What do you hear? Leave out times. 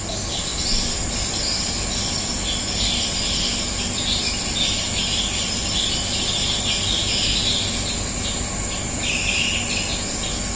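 Insects chirring outdoors in repeated bouts of rapid, high-pitched pulses over a steady low background rumble.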